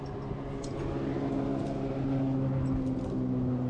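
An engine running steadily with a low, even drone that swells a little in the middle. Scattered light clicks and rustles sit over it.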